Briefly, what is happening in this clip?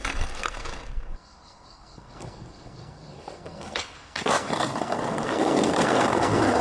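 Skateboard clattering and rolling on concrete.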